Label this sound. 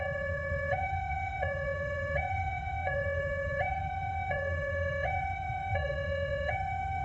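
crossing siren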